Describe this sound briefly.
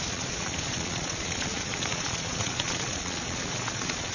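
Heavy rain mixed with small hail pelting a wooden deck and lawn: a steady, even hiss with scattered sharp ticks of hailstones striking.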